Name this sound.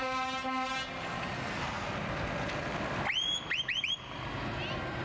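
truck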